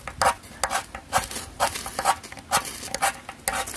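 Ferro rod struck repeatedly with a metal striker, a quick run of sharp rasping scrapes, roughly three a second, throwing sparks into dry grass tinder until it catches.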